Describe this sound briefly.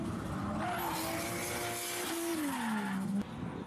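Drift cars sliding on a track: engines revving up and down as the drivers work the throttle through the slide, with tyres squealing. The sound changes abruptly a few times as it switches from one car to another.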